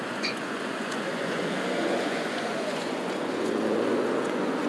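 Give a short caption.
Road traffic at a busy city intersection.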